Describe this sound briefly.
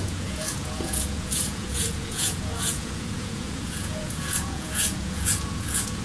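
Muhle R89 double-edge safety razor scraping through lathered stubble.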